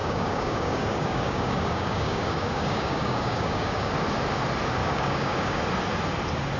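Ocean surf breaking onto the beach: a loud, steady rush of waves.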